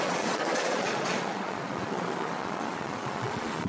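A vehicle passing in the street: a steady rushing rumble that eases off after the first couple of seconds, with faint speech in the first second or so.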